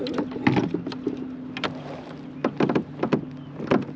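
Small waves slapping against a kayak hull in a string of short, uneven knocks, over a steady low hum.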